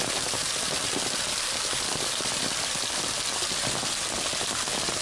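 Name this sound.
rain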